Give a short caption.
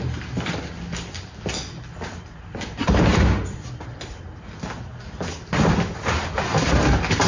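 Plastic storage totes being set down and pushed into place on a van's rear cargo floor: a series of separate thuds and scrapes.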